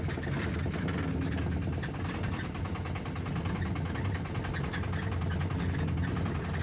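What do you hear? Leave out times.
Car engine running with road rumble, heard from inside the cabin while the car is driven: a steady low hum.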